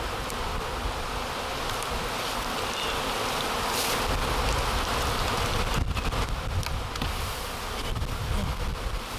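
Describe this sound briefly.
A large honey bee colony buzzing loudly, thousands of bees stirred up around their comb in a freshly split-open tree limb. Irregular bursts of low rumble come and go under the buzz.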